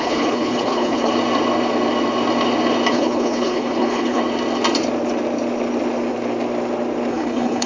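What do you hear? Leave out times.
Drill press running with its bit cutting through a steel mounting plate, a steady motor hum under the cutting noise.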